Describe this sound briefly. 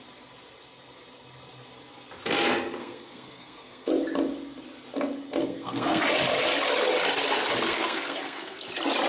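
Toilet flushing into a partly blocked bowl.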